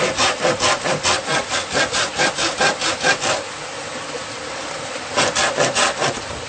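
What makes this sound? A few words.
hand saw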